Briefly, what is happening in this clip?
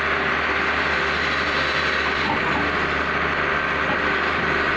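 Hydraulic excavator's diesel engine running steadily under digging load, heard from inside the cab. A few brief knocks stand out.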